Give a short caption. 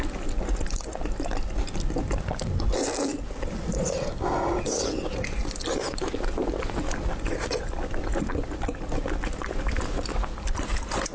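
Broth sloshing and dripping as chopsticks lift long sausages out of a metal pot of spicy soup, with constant wet clicking and a few sharper splashes and scrapes.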